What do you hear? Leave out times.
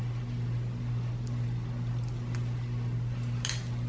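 A steady low background hum with a faint pulsing tone above it. A few faint instrument ticks.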